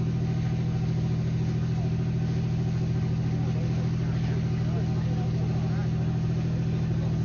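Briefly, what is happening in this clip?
A fishing boat's engine running steadily, a loud, even low drone.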